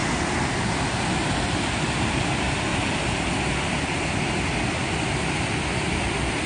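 Ohiopyle Falls on the Youghiogheny River: whitewater pouring over the falls and through the rapids below in a steady, unbroken rush.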